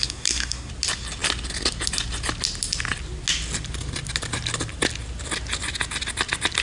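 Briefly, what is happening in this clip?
Fingers crumbling and scraping pressed eyeshadow powder in a hard plastic makeup palette: a run of small crackles and clicks.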